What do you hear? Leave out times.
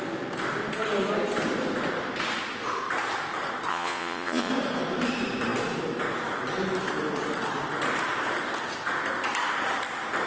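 Table tennis rallies: the ball clicks off rubber paddles and the table over and over, with pauses between points. Voices of other people talk steadily in the background of the large hall.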